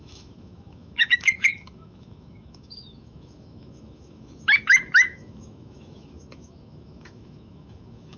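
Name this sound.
bulbul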